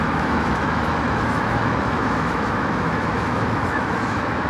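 Steady street ambience dominated by the hum of passing traffic.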